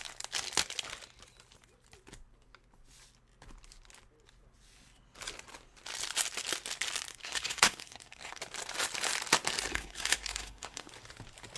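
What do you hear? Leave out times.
Foil trading-card pack wrappers being torn open and crinkled by hand, in three long stretches of rustling with short quieter gaps between.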